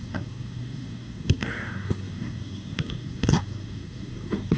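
A handful of sharp clicks and knocks, about five scattered over a few seconds, the loudest about three seconds in, over a faint steady low hum.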